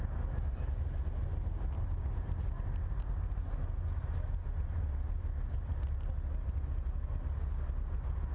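Semi truck's diesel engine running steadily, a deep, even rumble with no change in pitch.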